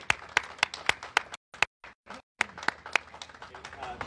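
Hand clapping from a small audience, sharp claps at a steady pace of about three or four a second. The sound cuts out completely for brief moments around the middle.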